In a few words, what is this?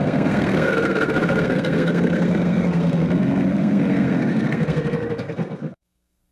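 crocodile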